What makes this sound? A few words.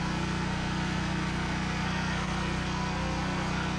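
generator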